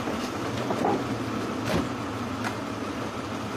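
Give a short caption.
Car engines running as cars pull up and stop.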